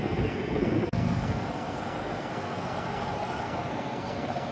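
Steady engine drone of the kind heard on an airport apron, with a brief drop about a second in where the recording cuts.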